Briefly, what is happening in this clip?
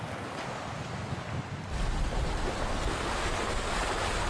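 Water rushing and splashing along a Sabre 36 sailboat's hull as it sails through choppy water, with wind buffeting the microphone.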